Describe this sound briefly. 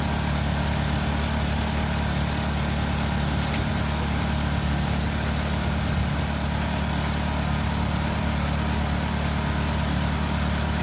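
Engine-driven finger millet crushing machine running steadily, its engine note and the noise of the machine unchanging throughout.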